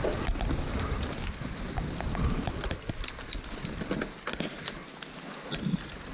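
Mountain bike rattling down a rocky downhill trail: a steady rumble of tyres over stones with many sharp knocks and clatters, and wind on the microphone. The rumble eases about four seconds in, and a hard knock comes near six seconds.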